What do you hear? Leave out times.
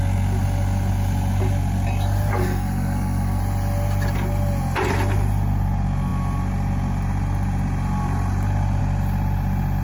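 Sany SY35U mini excavator's diesel engine running steadily under hydraulic load, with a steady higher tone over the engine note, as the bucket tears an overgrown pine shrub out by the roots.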